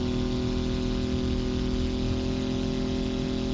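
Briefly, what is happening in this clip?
Suzuki V6 engine with short stack exhausts in a Titan T-51 Mustang, running steadily at high power through the takeoff roll and climb-out: a steady growl on one constant pitch.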